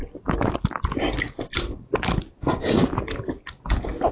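Wet chewing, smacking and slurping mouth sounds of a person eating wide starch noodles in sauce: a string of irregular short, sticky clicks.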